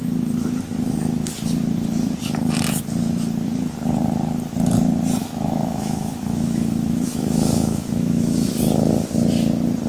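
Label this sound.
cat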